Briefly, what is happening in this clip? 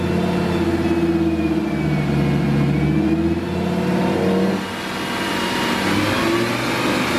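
Lamborghini Gallardo V10 engine running with the engine lid raised.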